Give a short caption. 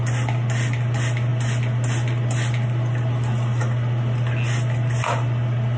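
Plastic trigger spray bottle squirting water onto hair.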